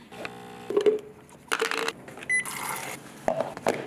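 illy capsule espresso machine at work: a buzzing pump for about a second, then a short high beep about two and a half seconds in, followed by a brief hiss.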